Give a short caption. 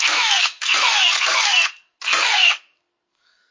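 Milwaukee M18 cordless 21-degree framing nailer driving a quick run of about five nails into a wooden block.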